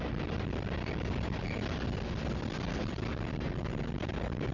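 Freight train of covered hopper cars rolling past close by: a loud, steady rumble of steel wheels on the rails with light clicks from the wheels and couplers.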